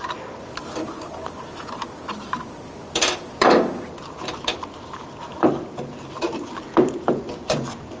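Irregular light clicks and knocks of plastic and metal parts as a Toyota Tundra tailgate handle and its lock cylinder and spring retainer clip are worked loose by hand, the sharpest knock about three and a half seconds in.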